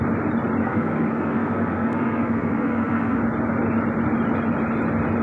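Steady machine hum and hiss with one constant low tone, unchanging throughout.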